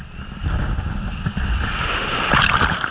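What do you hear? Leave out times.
Surf breaking and washing around a camera held at the waterline, with water splashing against the housing and heavy low rumble from water and wind on the microphone.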